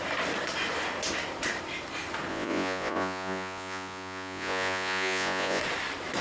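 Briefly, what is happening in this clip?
Wooden chair legs scraping and knocking on a laminate floor as a small child shoves the chair along in short pushes.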